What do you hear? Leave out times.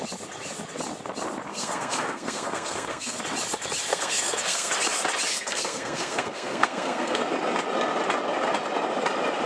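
Steam tank locomotive working uphill with a train of carriages: regular exhaust beats that grow louder as it approaches and passes. The carriages' wheels click over the rail joints as they go by.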